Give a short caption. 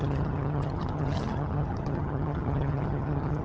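Steady low rumble of wind and river water at the shoreline, with a few faint clicks from handling the fish and rod.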